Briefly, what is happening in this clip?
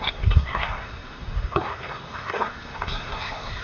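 Small waves lapping on a stony shore, with irregular low gusts of wind on the microphone and scattered short bird chirps.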